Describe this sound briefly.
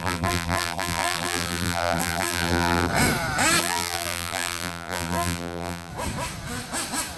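Mugen MBX6R 1/8-scale nitro RC buggy's small glow engine revving up and down as the throttle is blipped, its high buzzing pitch rising and falling again and again.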